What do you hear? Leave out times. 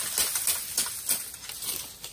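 Dry bamboo twigs and leaf litter crackling and snapping as bamboo is handled: about a dozen sharp, irregular clicks.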